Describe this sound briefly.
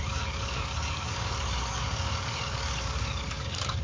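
Power drills turning a cylinder-liner counterbore cutter on a Detroit Diesel Series 60 14-litre engine block.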